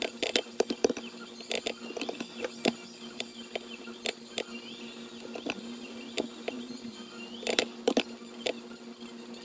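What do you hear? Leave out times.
Computer mouse clicking over and over at an irregular pace, faint, over a low steady electrical hum.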